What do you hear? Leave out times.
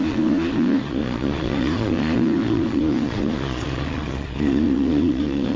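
Enduro motorcycle engine under load, its pitch rising and falling continuously with throttle and gear changes as the bike is ridden along a trail.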